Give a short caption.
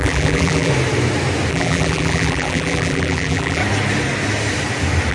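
Steady low rumble of idling car engines with traffic noise, a constant low hum under an even hiss.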